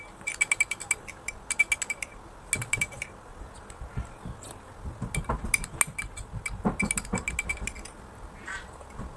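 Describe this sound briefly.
Metal spoon beating an egg with soy sauce and pepper in a glass mug, clinking fast against the glass with a ringing tone.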